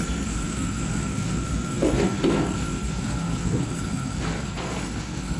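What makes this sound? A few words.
street ambience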